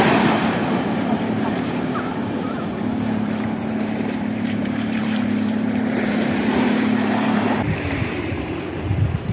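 Surf washing on a sandy beach under a steady low engine hum, which cuts off about 7.5 seconds in. Near the end, gusts of wind buffet the microphone.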